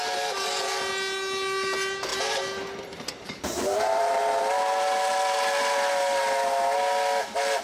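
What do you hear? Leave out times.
New Zealand Railways steam locomotive whistles.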